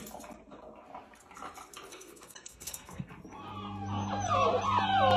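Several puppies whining and whimpering together, many high wavering cries overlapping, starting about three and a half seconds in over a steady low hum.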